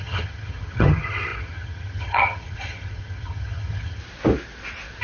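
Mostly quiet room with three brief knocks or clicks, the sharpest and loudest about two seconds in.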